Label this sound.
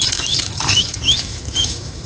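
spurfowl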